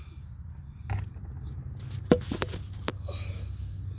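Handling noise from a smartphone being moved and set in place: a few knocks and clicks, the loudest just past halfway, over a low steady hum.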